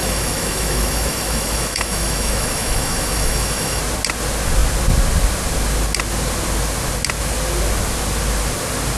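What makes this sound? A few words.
clicks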